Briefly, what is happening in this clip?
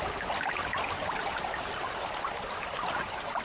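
The video's soundtrack fading out.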